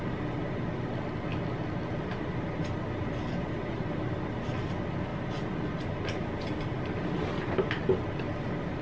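Scissors cutting a sports bra's jersey-knit strap: faint snips over a steady room hum, with two sharper clicks near the end.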